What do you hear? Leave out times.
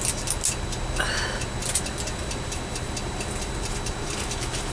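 Small plastic packaging of eyeliner pencils being worked open by hand.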